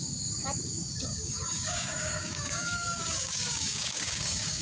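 A rooster crowing faintly, one drawn-out crow about two seconds in, over a steady high drone of insects.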